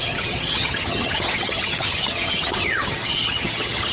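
Scattered small bird chirps over a steady outdoor background hiss, with a few faint sharp clicks, one near the middle.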